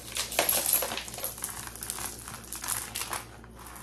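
Packaging crinkling and rustling as it is handled: a run of crackly rustles that begins sharply, is loudest in the first second, and dies away about three and a half seconds in.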